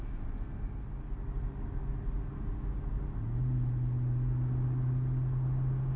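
In-cabin engine and road noise of a 2016 Audi S6's twin-turbo 4.0 V8 with an aftermarket AWE Touring exhaust at highway speed. About three and a half seconds in, a steady low exhaust drone at constant pitch comes in and holds, a little louder.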